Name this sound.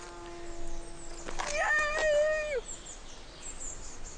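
human voice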